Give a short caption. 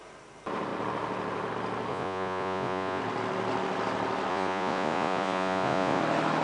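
Diesel railcar approaching and passing, its engine running with a steady drone over wheel and rail noise, growing louder as it nears.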